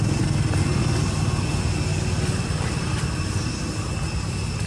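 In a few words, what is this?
vehicle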